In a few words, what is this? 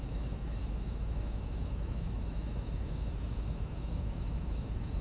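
insect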